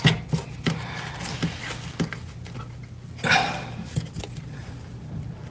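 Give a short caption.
Toilet fill valve's lock nut being screwed by hand onto the valve's threaded shank under the tank.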